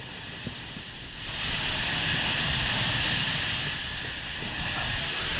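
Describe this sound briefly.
A steady hiss of poison gas being sprayed over a low rumble.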